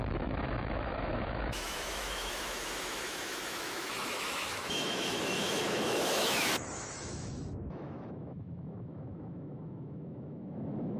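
F-35B jet engine at high power during a short takeoff roll, a loud rushing noise with a high whine that builds and then cuts off abruptly about six and a half seconds in. Fainter, steadier jet noise follows as the aircraft climbs away.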